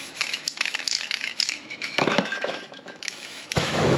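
A run of light clicks and clinks, then two rushing whooshes as aerosol spray paint is set alight; the second and louder whoosh, near the end, is a fireball flaring over the painting.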